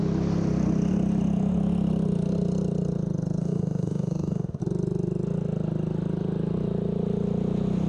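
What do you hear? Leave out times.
ATV (four-wheeler) engine running steadily.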